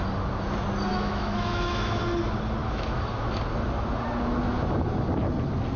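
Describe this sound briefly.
Hong Kong electric tram running along its street rails with a steady low rumble.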